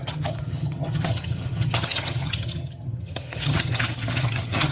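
Sharp scissors cutting into a plastic courier mailer bag: faint, irregular snips and crinkling of the plastic as it is cut and handled.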